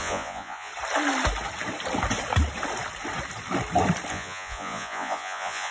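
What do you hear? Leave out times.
Dogs splashing as they swim and wade through a shallow creek, over the trickle of the running water, with a few louder irregular splashes.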